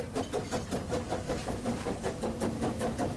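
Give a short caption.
Ffestiniog Railway narrow gauge steam locomotive passing close by with its train.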